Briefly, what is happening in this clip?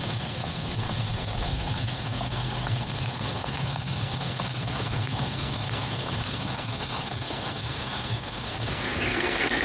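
Model twin-cylinder marine steam engines running on live steam.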